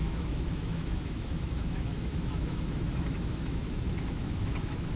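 Airliner cabin noise on final approach to the runway: a steady low rumble of jet engines and rushing air, heard from a window seat.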